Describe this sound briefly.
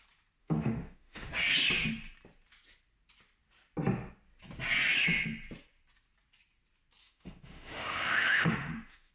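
Wooden badger plane with a beech body planing along the edge of a board.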